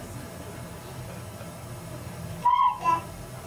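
A short, high-pitched vocal sound about two and a half seconds in, over a steady low hum.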